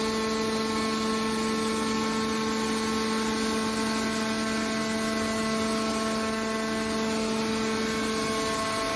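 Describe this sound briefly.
Hydraulic power unit of a scrap metal baler running, a steady droning hum with many overtones as its cylinder swings the compression lid down.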